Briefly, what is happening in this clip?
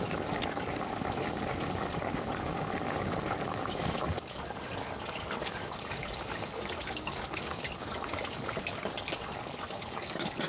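Cooking over a wood fire.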